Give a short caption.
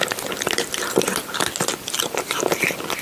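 A person chewing raw cucumber: a steady run of irregular crisp crunches, with a few louder, sharper ones scattered through.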